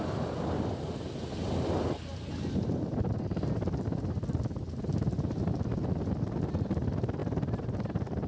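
Motorboat running steadily, with wind buffeting the microphone. A louder rushing noise over it cuts off suddenly about two seconds in.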